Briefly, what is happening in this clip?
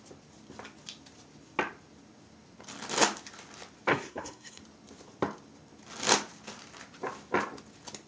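A deck of tarot cards being shuffled by hand: a string of short card swishes and taps at uneven intervals.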